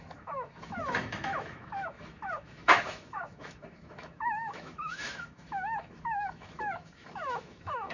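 Newborn Akita puppies squeaking and whimpering over and over, short high calls that bend in pitch, two or three a second, as the mother licks and nuzzles them. A single sharp click about two and a half seconds in is the loudest sound.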